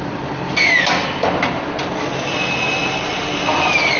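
Car-plant assembly-line ambience with a power tool whirring twice, its pitch falling each time before a sharp click. A few smaller clicks and a thin steady whine come in between.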